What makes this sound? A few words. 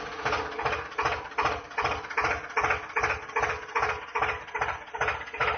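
tractor engine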